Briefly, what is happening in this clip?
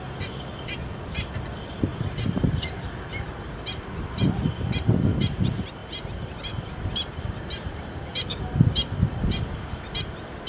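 Black-winged stilts calling.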